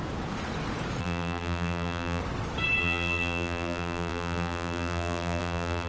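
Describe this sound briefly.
Hess Swisstrolley 5 trolleybus passing close on a cobbled street, over a steady rumble of tyres and street traffic.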